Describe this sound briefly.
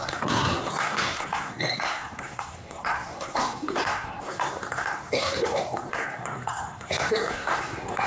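Table tennis ball being hit back and forth in rallies: a string of sharp clicks from the celluloid ball striking the rubber paddles and bouncing on the table.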